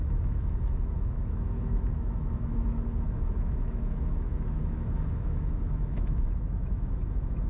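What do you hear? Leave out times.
Steady low rumble of a car driving at road speed, heard inside the cabin: tyre and engine noise.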